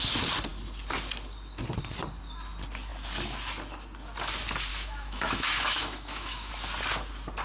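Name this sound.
rustling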